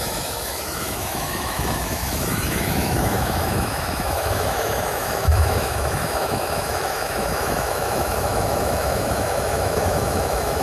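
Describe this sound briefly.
Brazing torch flame hissing steadily while it heats a copper refrigerant line joint on a heat pump's reversing valve.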